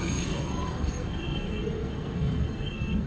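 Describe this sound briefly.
Street background noise: a steady low rumble of traffic.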